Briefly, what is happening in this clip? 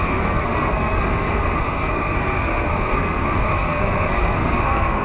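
Honda NC750X DCT motorcycle's parallel-twin engine running at a steady cruise of about 67 km/h, blended with steady wind and road noise.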